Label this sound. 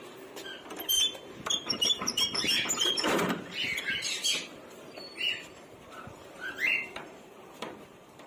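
lovebird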